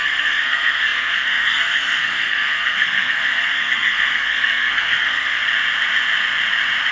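Model CC 68000 diesel locomotive running slowly with a train of hopper wagons: a steady, even running noise with a faint constant whine.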